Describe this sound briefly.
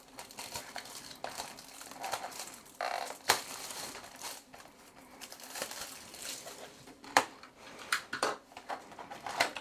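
Plastic shrink-wrap crinkling and tearing as it is peeled off a sealed box of trading cards, in irregular crackles with a few sharp snaps.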